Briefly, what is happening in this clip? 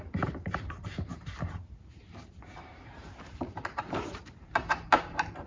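Sofa-bed legs being twisted by hand onto their screws in the base: several bursts of rapid clicking and scraping, with the odd knock as the frame is handled, and quieter spells between.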